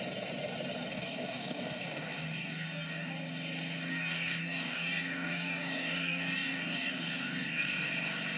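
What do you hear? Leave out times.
Twin radial piston engines of a Beech AT-11 aircraft running, a steady engine drone with a low hum whose pitch shifts slightly.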